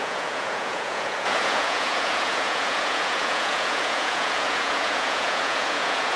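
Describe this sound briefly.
River rapids rushing over boulders.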